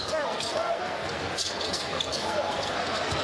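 Basketball arena game sound: a steady crowd murmur with the ball bouncing now and then on the hardwood court and faint voices underneath.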